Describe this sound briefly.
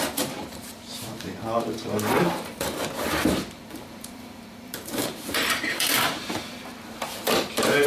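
Scissors drawn along the packing-tape seam of a cardboard box, scraping and slitting the tape in short strokes.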